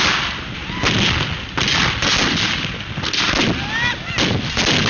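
Ragged gunfire from a staged battle: about a dozen gunshots in uneven succession, roughly two a second, with a few short whooping cries among them.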